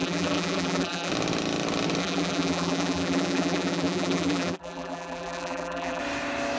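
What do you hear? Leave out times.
Large-scale model airplane engines running steadily.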